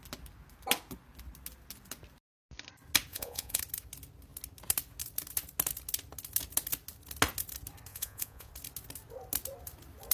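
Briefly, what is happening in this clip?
Cedarwood fire crackling and popping, a dense run of sharp irregular snaps.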